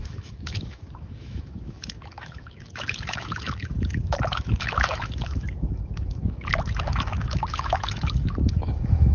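Shallow water splashing and sloshing as a hand reaches in and grabs a crab off the bottom, in two spells of a couple of seconds each, over a low steady rumble.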